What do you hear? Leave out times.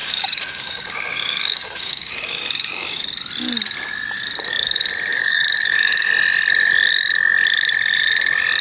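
Spring frog chorus of American toads and western chorus frogs.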